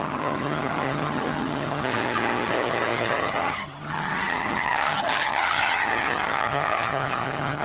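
Drift cars sliding with tyres screeching and engines revving hard, the engine pitch rising and falling as the throttle is worked. The sound changes abruptly about one and a half seconds in and again about three and a half seconds in.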